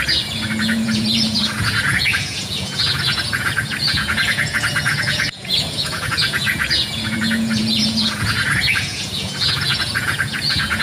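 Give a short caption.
Birds chirping and calling, many short calls overlapping throughout.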